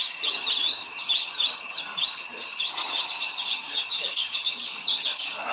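Barn swallow singing: a rapid, continuous twittering of quick high chirps and short sweeps.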